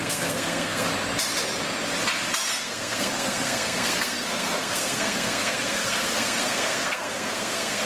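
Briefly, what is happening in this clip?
Mereen-Johnson FastTrack infeed conveyor and rip saw running with a steady machine hum, while boards knock and clatter repeatedly on the chains and rollers. The noise dips briefly a few times.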